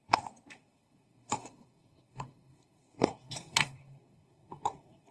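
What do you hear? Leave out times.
Tennis balls being struck by rackets and bouncing on a hard court during a rally: a series of about a dozen sharp pops at irregular intervals.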